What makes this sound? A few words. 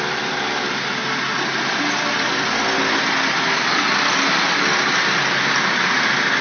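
truck engine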